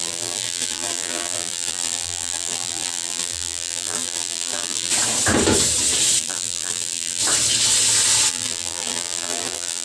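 Water boiling hard in a stainless steel steamer pot over a gas burner: a steady hiss of steam, with a brief knock about five and a half seconds in.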